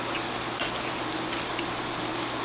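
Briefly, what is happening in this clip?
A person eating mapo tofu from a wooden spoon: a couple of small sharp clicks.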